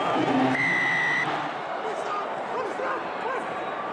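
Rugby referee's whistle: one steady blast of under a second, about a second in, over the hubbub of a stadium crowd.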